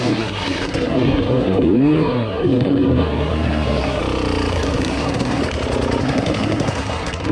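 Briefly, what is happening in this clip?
Dirt bike engine revving in short throttle bursts, its pitch rising and falling again and again, as the bike crawls up a rocky trail.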